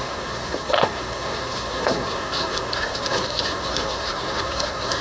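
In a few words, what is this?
hand tools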